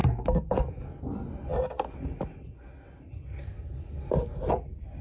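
Scattered light knocks and clicks: a quick run of them in the first second, another about two seconds in, and a louder pair near the end, over quiet room tone.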